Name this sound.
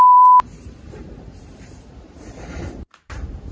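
bleep tone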